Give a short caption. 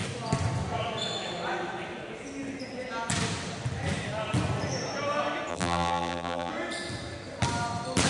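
Volleyballs being struck and bouncing again and again on a sports-hall court, echoing in the large hall, with players' voices calling and chattering throughout.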